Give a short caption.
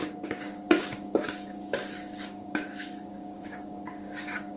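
Wire whisk scraping and tapping against the inside of a plastic mixing bowl as thick cake batter is scraped out: a run of irregular light clicks and scrapes, over a steady low hum.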